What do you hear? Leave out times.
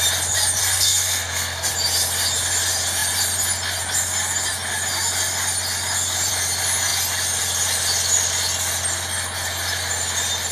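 Crawler tractor's diesel engine running steadily under load as it drags a deep plow through the soil, with metallic squealing from its steel tracks over a constant low drone.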